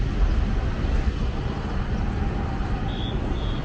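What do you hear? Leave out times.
Street traffic.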